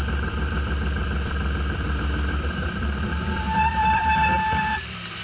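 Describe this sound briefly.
CNC lathe taking a roughing cut in Waspaloy with a carbide turning insert: a steady, loud machining hum with a high whine.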